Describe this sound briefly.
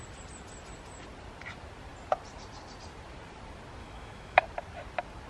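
Serving tongs clicking and tapping against a saucepan while noodles are lifted and tipped into a plastic bowl: a few scattered sharp taps.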